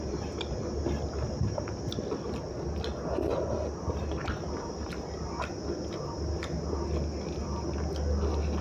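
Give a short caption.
Close-up eating sounds of khichdi eaten by hand from steel plates: chewing, wet squishing of the rice-and-lentil mash and small clicks, with a few louder bites. Steady high-pitched insect chirring and a low hum continue underneath.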